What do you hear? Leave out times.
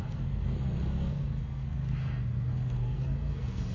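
Side-by-side UTV engine running steadily at low revs, with small rises and falls in pitch as it crawls over a rocky trail.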